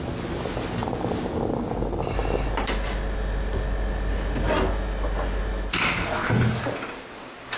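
A stovetop moka pot handled on a gas hob: a sharp clack about five and a half seconds in, with a softer knock just after. A low hum and a few faint clicks come before it.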